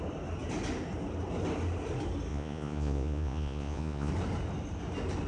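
R160 subway train running through a tunnel, heard from inside the lead car: a steady, loud rumble of wheels on rails.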